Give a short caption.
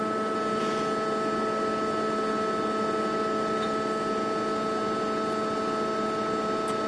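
Steady hum of a powered-up CNC lathe, with several fixed tones. A few faint clicks come as the tailstock quill is turned with a lever.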